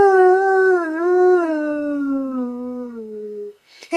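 Unaccompanied male voice singing one long wordless note with vibrato, sliding slowly down in pitch and fading out shortly before the end.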